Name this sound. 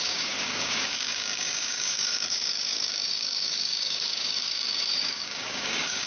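wood lathe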